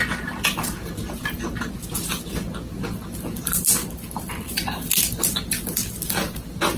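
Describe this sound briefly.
Close-up eating sounds: chewing and crisp crunching of a Thai glass-noodle salad with fresh herbs and raw vegetables.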